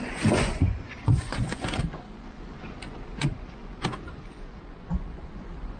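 Handling noises in a Porsche 911 GT3 RS cabin: a few thumps and rustles, then two sharp clicks from the ignition switch being turned, with the engine not yet running.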